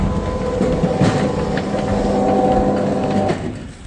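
Remote-controlled electric roller shutter gate opening: its motor runs with a steady hum as the slatted shutter rolls up, then stops near the end as the gate reaches fully open.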